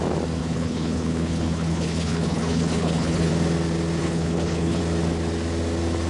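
Cessna 152's four-cylinder Lycoming engine and propeller running steadily at takeoff power, heard from inside the cabin during the takeoff roll of a touch-and-go.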